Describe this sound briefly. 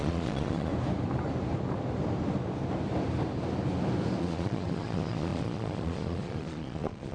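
Steam-hauled train running, heard from the locomotive's tender.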